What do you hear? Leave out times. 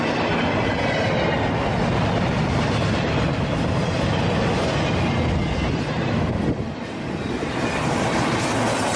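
Double-stack container train's well cars rolling past.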